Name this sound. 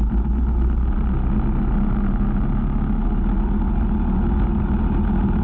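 kart engine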